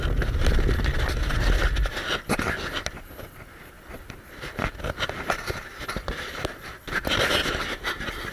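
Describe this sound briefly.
Road bike ridden over a rough paved track, heard through a bike-mounted camera: irregular clicks and knocks as the mount rattles over bumps.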